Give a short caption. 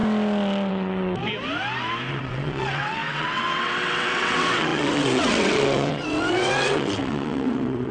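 A string of performance cars accelerating hard past one after another, engines revving up and dropping back through gear changes.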